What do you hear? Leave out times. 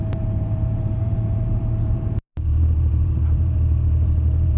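Low rumble of a moving road vehicle heard from inside the cabin, in four short clips that each cut off abruptly, with voices in the first clip.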